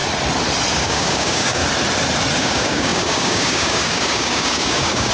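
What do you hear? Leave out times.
Small ocean waves breaking and washing up the sand in a steady rush, with wind rumbling on the microphone.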